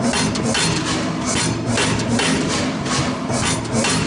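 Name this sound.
power hammer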